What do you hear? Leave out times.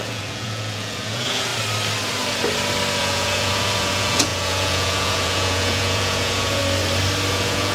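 Minivan engine running as the van pulls slowly into a garage, a steady hum under a broad hiss.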